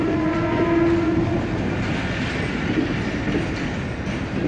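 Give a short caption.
Pakistan Railways PHA-20 diesel-electric locomotive and its passenger coaches running past at arrival speed, wheels clattering over the rail joints, getting louder as the train comes alongside.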